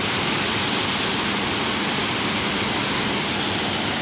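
Water pouring over a dam's spillway gates and down the concrete face: a steady rush of falling water.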